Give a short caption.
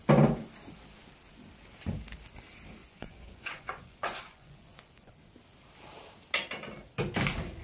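Light clicks and knocks of small objects handled on a tabletop, a utensil and cardboard props being picked up and set down, scattered irregularly.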